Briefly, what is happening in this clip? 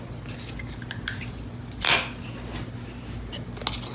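Scattered sharp metal clicks and snaps from a KNIPEX Cobra XS miniature pliers wrench being handled, its jaws opened, closed and adjusted.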